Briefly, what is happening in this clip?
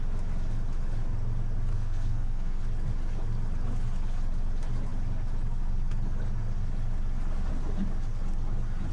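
Motorboat engine idling steadily with a low, even hum, warming up.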